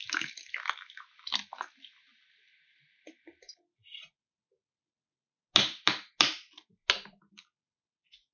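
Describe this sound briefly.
Clicks and taps of soda cans and bottles being handled.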